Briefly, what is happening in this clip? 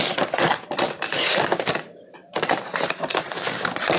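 Toy monster truck pack's cardboard and plastic blister packaging being opened by hand.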